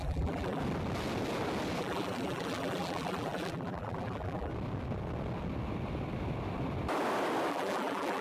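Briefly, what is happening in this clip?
Loud rushing wind of wingsuit freefall buffeting a body-mounted camera's microphone.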